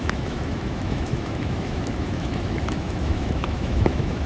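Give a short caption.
Rain falling steadily: a soft, even hiss with a few sharp drop ticks scattered through it.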